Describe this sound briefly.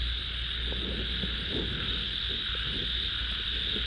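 Dense night chorus of frogs calling from a waterlogged ditch, mixed with insects: a steady high-pitched buzz with irregular lower croaks beneath it.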